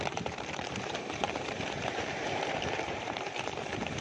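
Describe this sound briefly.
Steady rain falling on a clear plastic sheet close by, with small waves breaking on a pebble shore and swelling up now and then.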